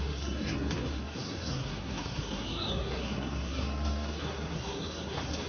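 Several birds chirping and calling in short scattered calls, with one clearer call about three seconds in, over a low steady rumble.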